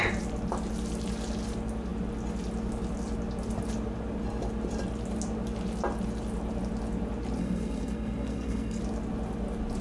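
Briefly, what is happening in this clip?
A wooden spatula scraping and tapping against a metal frying pan as kimchi fried rice is scooped out onto a plate.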